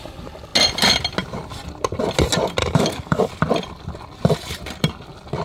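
Metal ladle stirring in a cooking pot, scraping and knocking against its sides in irregular clinks and taps, louder about a second in.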